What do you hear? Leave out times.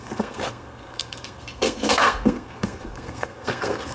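Cardboard shipping box being unpacked by hand: packing tape cut and pulled, cardboard flaps folded back, plastic wrap crinkling and a styrofoam packing block shifted against the cardboard. It comes as irregular rustles and scrapes with scattered sharp knocks.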